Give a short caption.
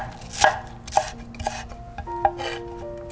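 Chef's knife cutting green onion on a wooden cutting board.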